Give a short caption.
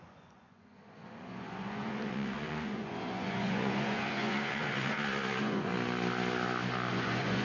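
Steady road traffic noise.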